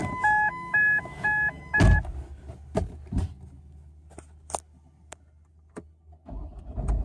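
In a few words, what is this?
car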